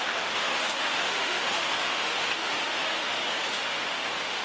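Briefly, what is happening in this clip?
Steady rain falling and splashing on wet ground and puddles, a dense, even hiss.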